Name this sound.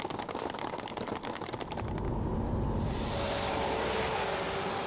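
car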